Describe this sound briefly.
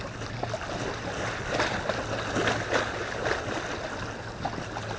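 Small waves lapping and splashing against the lake shore, a steady wash of water with scattered small ticks, over a steady low hum.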